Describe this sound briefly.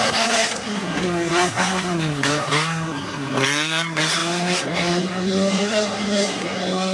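Rally-prepared BMW E36 Compact's engine revving hard on a dirt slalom course, its note rising and falling many times as it accelerates and lifts between the gates.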